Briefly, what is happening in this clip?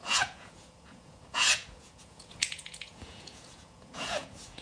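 A pencil drawn along the edge of a Drillpro T-200 square in about five short scratching strokes. The deep-cut graduations on the square's edge are grinding lead off the pencil.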